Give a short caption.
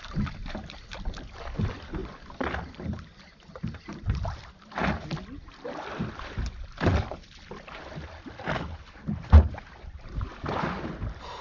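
Wind buffeting the microphone and choppy water slapping and splashing against the hull of a small outrigger boat, in irregular gusts and surges.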